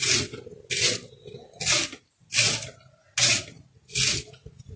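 Knife slicing thinly through a roll of taro (colocasia) leaves: about seven short, crisp cutting strokes, evenly spaced a little under a second apart, stopping near the end.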